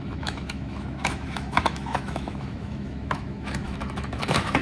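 Cardboard box and its plastic insert being handled and opened by hand: irregular crinkles, rustles and small clicks, busiest about a second in and again near the end.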